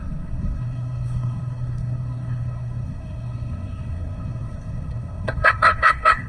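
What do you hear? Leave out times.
Turkey yelping: two long, loud runs of rapid yelps.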